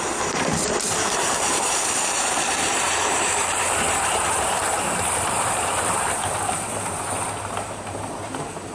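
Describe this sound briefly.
Electric model train running along the track past the microphone, its motor and wheels whirring.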